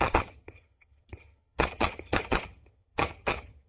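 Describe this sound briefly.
Rapid pistol fire from an Open-division competition race gun.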